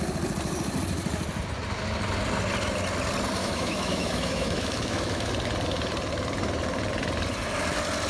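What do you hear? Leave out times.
Small petrol go-kart engines running steadily as the karts drive laps on the track.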